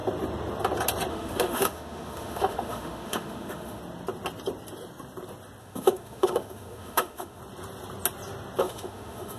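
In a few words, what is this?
washing machine parts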